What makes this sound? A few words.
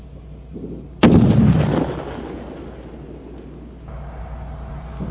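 rifle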